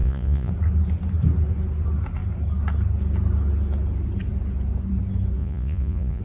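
Cat crunching and chewing a dried sardine, small irregular crunches over a low steady rumble.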